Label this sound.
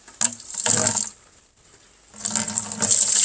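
pouring liquid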